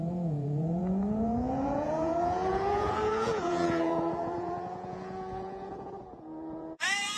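Motorcycles accelerating hard from a standing start: a whine rises steadily in pitch, then drops slightly as they pass and holds. After a sudden break, an electric motorcycle's motor gives a steady high whine as it spins the rear tyre in a standing burnout.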